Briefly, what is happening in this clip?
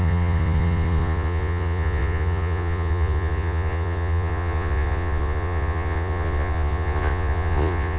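Kubota tractor's diesel engine running steadily under load, working hard.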